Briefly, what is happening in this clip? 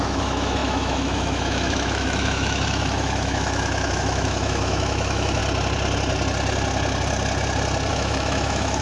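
Caterpillar diesel engine of a Ford LT9000-series truck idling steadily just after a cold start.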